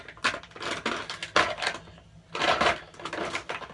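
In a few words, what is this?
rummaging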